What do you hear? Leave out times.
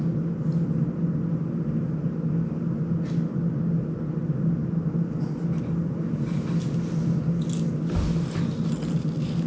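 Steady low hum at an even level.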